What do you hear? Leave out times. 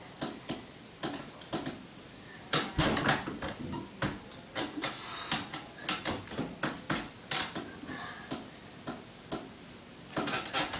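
Irregular clicks, taps and small bumps as a child climbs over a doorway pull-up bar: hands and body shifting on the bar and bare feet knocking the closet doors, with a couple of heavier thumps.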